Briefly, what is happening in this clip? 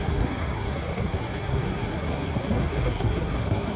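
Engine of a small road vehicle running steadily while riding along, with road and wind noise.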